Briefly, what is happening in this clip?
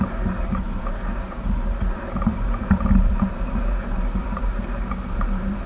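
Wind buffeting the microphone of a kite-borne camera: a steady low rumble.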